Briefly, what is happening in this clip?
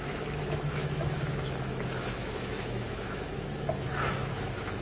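Chicken in chili paste and thick coconut milk cooking in a stainless wok, heard as a steady low rumble and hiss. A wooden spatula stirring it gives a few faint light scrapes and taps against the metal.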